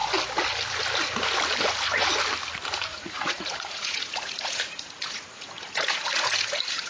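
Shallow stream water trickling and splashing as hands scoop and slap through it, a quick irregular run of small splashes.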